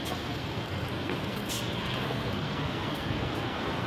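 City street traffic: a steady rumble of passing vehicles, with a few faint clicks.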